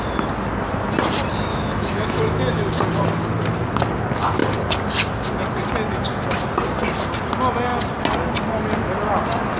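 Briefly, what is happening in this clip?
Tennis rally on a hard court.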